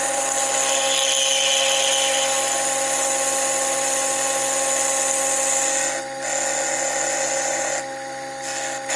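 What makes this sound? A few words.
milling machine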